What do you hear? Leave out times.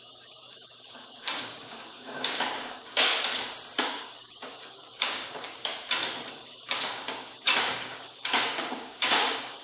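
Sewer inspection camera push cable being fed by hand into a drain line.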